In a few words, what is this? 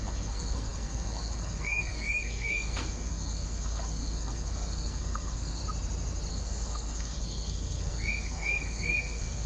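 insects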